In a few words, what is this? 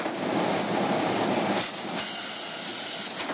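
industrial machine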